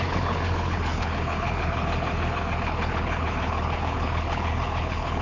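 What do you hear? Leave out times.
Dodge Ram's Cummins turbo-diesel inline-six, heard from the cab.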